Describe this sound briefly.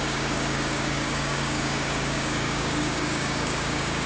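Wood-Mizer LT15 band sawmill running steadily, its engine-driven band blade cutting along a pine log.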